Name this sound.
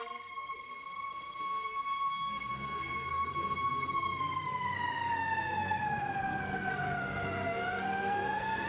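fire truck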